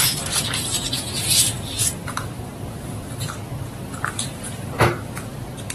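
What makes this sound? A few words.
handling noise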